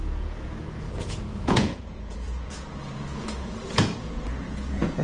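Knocks and clicks from a rider handling and mounting a scooter, with two sharper thumps, one about two seconds in and one about four seconds in, over a low steady rumble.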